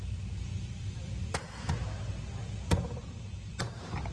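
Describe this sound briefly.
About six sharp clicks and knocks, irregularly spaced, as a redesigned Tesla Cybertruck plastic aero wheel cover is pressed and tapped into place on the wheel by hand, its clips seating. A steady low hum runs underneath.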